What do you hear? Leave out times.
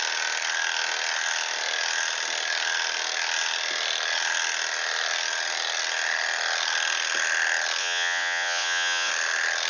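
Electric dog clippers running with a steady high whine, the blade shearing through a standard poodle's coat in a body shavedown.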